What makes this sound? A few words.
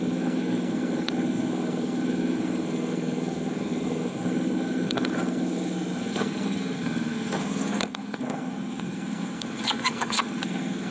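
lawn mower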